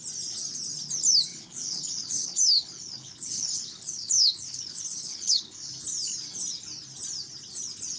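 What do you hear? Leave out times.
Dense, unbroken chirping of many white-eyes (pleci), a flock chorus of short, high, falling chirps overlapping one another.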